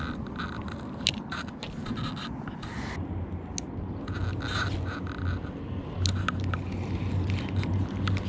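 Spinning reel on an ultralight rod being cranked in short spells, with scattered clicks and scrapes from hands on the rod and reel. A low hum comes in about halfway through.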